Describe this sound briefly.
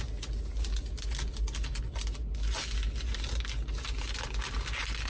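Clear plastic bag crinkling and crackling as it is handled.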